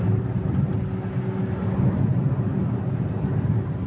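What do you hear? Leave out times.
Toyota Vios engine and road noise heard inside the cabin at highway speed: a steady hum at constant pitch.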